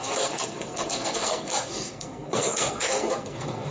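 Kitchenware being handled: a string of irregular clinks and knocks, busiest near the end.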